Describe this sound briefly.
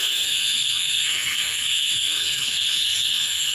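Steady, high-pitched chorus of insects, a continuous shrill drone with a fast pulsing shimmer.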